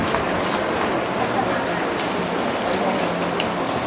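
Shop ambience: steady background noise with faint, indistinct voices and a few light clicks.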